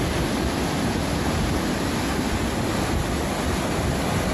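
Water rushing steadily down a concrete dam spillway channel.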